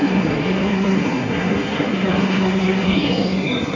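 Kolkata Metro train at the platform, running with a steady hum and a steady low tone. A few thin high-pitched tones come in about three seconds in.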